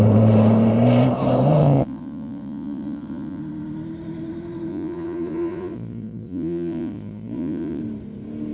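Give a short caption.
Cross-country rally car engines accelerating and revving hard through gear changes as several cars pass one after another, with the sound changing abruptly between passes.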